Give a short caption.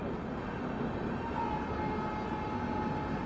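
Express train passenger coaches passing close by at speed.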